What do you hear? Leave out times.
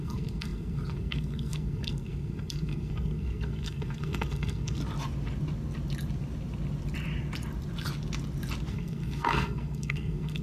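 Close-up eating of fries: chewing and crunching with small clicks, over a steady low room hum.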